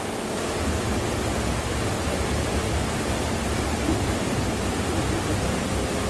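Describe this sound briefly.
A steady, even rushing noise with no clear events in it, like running water or moving air.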